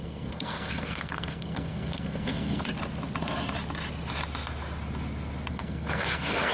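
Sharp, irregular clicks and crackles of the camera being handled and someone shifting in crusty snow, growing into louder crunching near the end.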